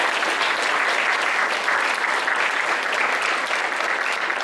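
Audience applauding loudly, many hands clapping at once.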